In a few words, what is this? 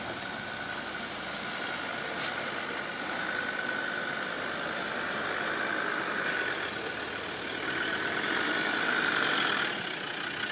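diesel engine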